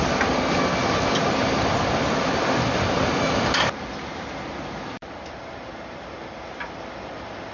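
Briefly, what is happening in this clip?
Bucket wheel excavator at work: a steady mechanical running noise that changes abruptly at several cuts.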